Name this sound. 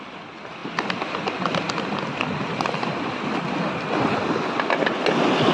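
ocean waves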